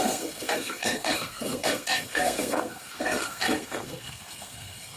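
Metal ladle stirring chopped vegetables in a metal pot, with irregular scrapes and clinks of metal on metal that die down about four seconds in.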